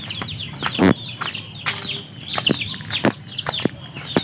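Chickens in a farmyard: a rapid run of high, quick downward-sliding chirps, with one louder cluck about a second in.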